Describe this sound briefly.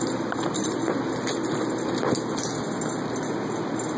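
A few faint, sharp clicks and light taps spread over quiet room sound as a cat plays with a feather wand toy.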